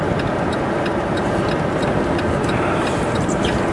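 Steady rushing noise of wind and rain against a vehicle, heard from inside the cabin, with faint rapid ticks throughout.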